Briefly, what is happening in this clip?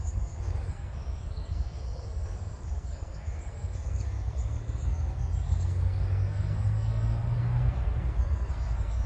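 Woodland ambience: a steady low rumble with small songbird calls scattered through it, high and faint.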